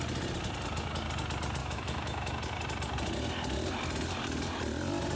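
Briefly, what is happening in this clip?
Husqvarna dirt bike engine idling with a steady pulsing beat.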